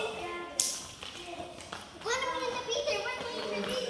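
Young children's high voices calling out and chattering, with one sharp tap about three quarters of a second in.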